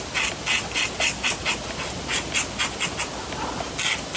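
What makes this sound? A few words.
safety razor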